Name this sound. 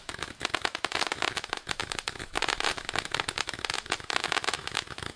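roman candle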